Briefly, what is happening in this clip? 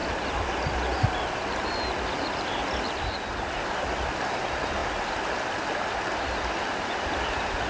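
Steady rushing wind noise, with a few short low rumbles as it gusts.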